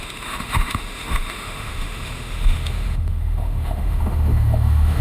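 Fishing boat underway heard through a bow-mounted action camera: a steady low rumble of motor, wind and water, with a few short knocks in the first half. The sound changes abruptly about three seconds in, after which the low rumble grows louder.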